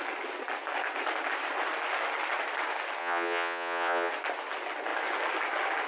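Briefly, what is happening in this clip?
Bicycle tyres rolling over loose gravel, with a steady stream of small irregular clicks and rattles.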